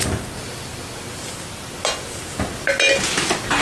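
A handful of light, sharp clinks and knocks, scattered through a quiet stretch: a stainless steel pitcher and a spatula touching the ceramic slow-cooker crock as lye solution is poured into melted oils.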